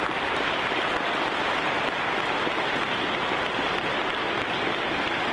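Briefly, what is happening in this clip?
An audience applauding: a long, steady round of clapping with no break.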